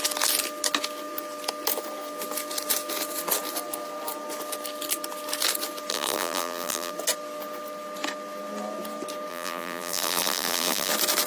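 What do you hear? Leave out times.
Philippine peso banknotes being counted by hand.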